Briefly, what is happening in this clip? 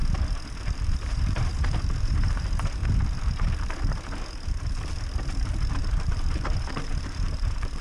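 Wind buffeting the microphone of a camera on a mountain bike descending dirt singletrack, with tyres crunching over dirt and rocks and sharp clicks and rattles from the bike over bumps.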